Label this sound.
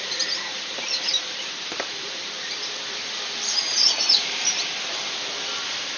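bird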